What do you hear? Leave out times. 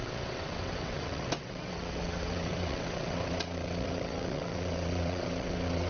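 Bell 206 helicopter approaching and coming down to land, its single turbine and rotor running steadily with a pulsing low throb.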